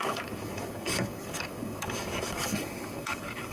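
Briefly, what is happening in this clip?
Scattered, irregular clicks and light knocks of small hard objects being handled.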